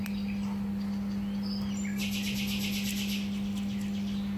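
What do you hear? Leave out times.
Small birds chirping and trilling, with many short high calls scattered throughout.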